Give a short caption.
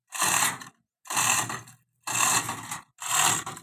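Manual chain hoist lifting a heavy log.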